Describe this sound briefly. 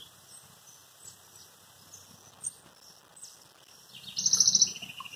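A bird calling outdoors.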